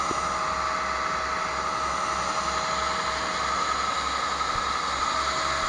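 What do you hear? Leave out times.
Tractor engine running steadily to drive a grain auger, with a steady high hum and the hiss of shelled corn sliding from a gravity wagon into the auger hopper.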